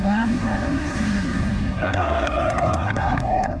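A drift car's engine revving up and easing back down as the car slides around a cone. About two seconds in comes a long, high-pitched squeal, and near the end there is laughter and shouts of "bravo".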